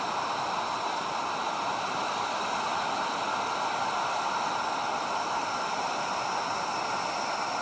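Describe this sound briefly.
Lockheed Martin F-22 Raptor's twin Pratt & Whitney F119 turbofans in flight: steady rushing jet noise with several high, whining tones held over it.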